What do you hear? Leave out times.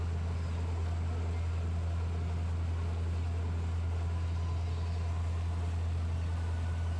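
Sightseeing cruise boat's engine running with a loud, steady low drone, over the rush of its churning wake.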